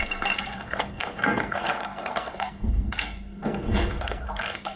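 Hard plastic toy parts clattering: a plastic toy truck's compartment being handled and opened, and plastic sand tools knocking as they are taken out and set down on a glass tabletop. A quick, irregular run of clicks and knocks.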